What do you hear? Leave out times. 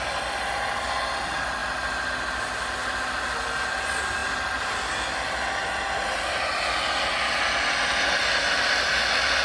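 Radio-controlled model excavator running, a steady mechanical drone with a whine whose pitch shifts up and down a few times as the arm and bucket work.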